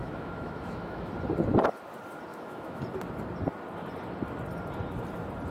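Steady outdoor city ambience. About one and a half seconds in, a brief loud rising noise close to the microphone cuts off suddenly, followed by a few faint clicks.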